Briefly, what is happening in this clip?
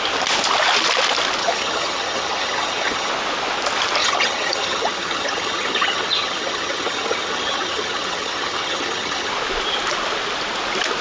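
Shallow stream flowing over rocks, with scattered small splashes and clicks as hands work in the water.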